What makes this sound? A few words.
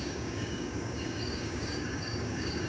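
crickets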